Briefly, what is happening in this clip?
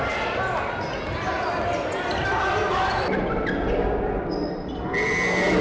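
Gym crowd noise at a high school basketball game, with many voices shouting and cheering and a basketball bouncing on the hardwood floor.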